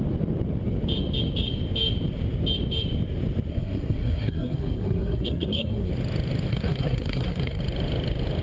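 Motorbike riding in heavy scooter traffic: a steady rumble of engines and wind on the camera, with a run of short horn beeps about a second in and a quick triple beep around five seconds in.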